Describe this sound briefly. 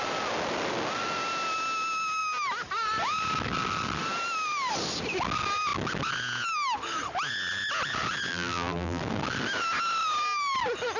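Two riders screaming as a Slingshot reverse-bungee ride launches and bounces them.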